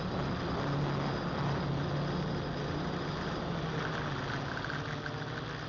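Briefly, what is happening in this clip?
The four brushless motors and propellers of a WLToys V303 Seeker quadcopter, buzzing steadily as heard from the camera on board, the hum shifting up and down in pitch as the throttle changes in flight.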